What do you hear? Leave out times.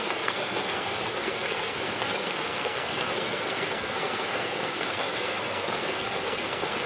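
Rushing water of a river or stream.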